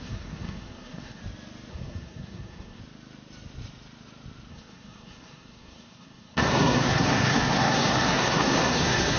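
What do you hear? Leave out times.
7¼-inch gauge miniature train running on its track.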